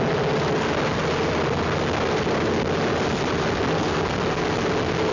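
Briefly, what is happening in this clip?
Il-14T's Shvetsov ASh-82T radial piston engine running steadily on the ground.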